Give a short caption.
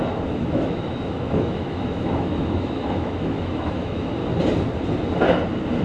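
Kintetsu Series 23000 Ise-Shima Liner electric train running at speed, heard inside its front passenger cabin: a steady rumble of wheels on rail.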